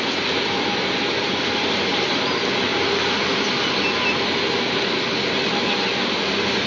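Steady machinery hum and rumble of a large container ship passing close by, a few constant hum tones over an even rumbling noise with no change in level.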